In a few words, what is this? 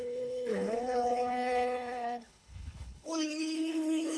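singing voice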